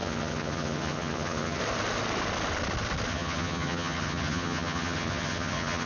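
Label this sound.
ambient noise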